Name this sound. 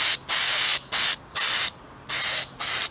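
spray paint can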